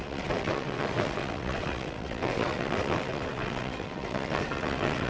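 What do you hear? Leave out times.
A mixed freight train's boxcars rolling past close by. The steel wheels rumble steadily on the rails.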